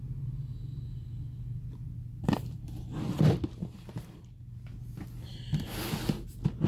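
Handling of a shrink-wrapped cardboard model-kit box: a few light clicks, then one sharp knock about three and a half seconds in, the loudest sound. Near the end the plastic wrap crinkles, over a steady low room hum.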